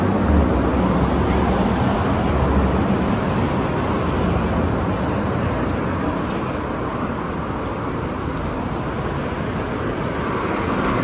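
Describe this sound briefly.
City street traffic: cars driving past in a steady wash of tyre and engine noise, swelling as vehicles pass.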